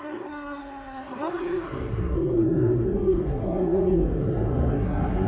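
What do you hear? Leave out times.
Porsche GT3's naturally aspirated 4.0-litre flat-six accelerating hard at high revs.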